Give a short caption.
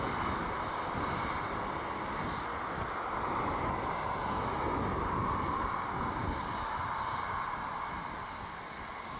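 Airbus A320-family airliner's twin jet engines running steadily at low power as it taxis along the runway: a continuous engine whine and rush.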